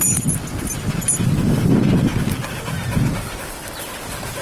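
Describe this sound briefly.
Dog panting in quick, rhythmic breaths.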